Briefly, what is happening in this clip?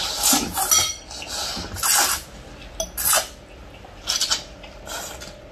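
Instant pancit canton noodles slurped several times by two people, with a couple of sharp clinks of metal forks against glass bowls.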